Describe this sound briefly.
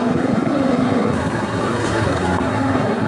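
Quad bike (ATV) engine running steadily while being ridden along a dirt farm track and into a grassy paddock.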